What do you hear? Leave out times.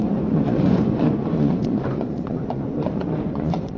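Street traffic ambience: a horse-drawn dray's hooves clip-clopping on the road over a steady rumble of traffic, with scattered sharp knocks.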